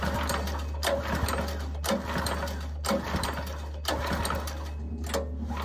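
A Harbor Freight water pump, just freed from seizing with rust, running with a steady low hum and a clatter that comes back about once a second.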